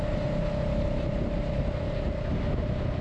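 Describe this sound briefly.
Honda Rebel 500's 471 cc parallel-twin engine running steadily under way at cruising speed, with wind and road rush.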